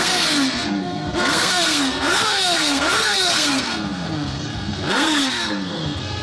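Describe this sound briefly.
Stationary motorcycle engine revved hard again and again: about a dozen loud throttle blips, each snapping up in pitch and sliding back toward idle.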